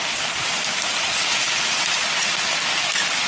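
Marinated pork shoulder sizzling in a cast iron skillet: a steady hiss that steps down to a softer sizzle with light crackles about half a second in.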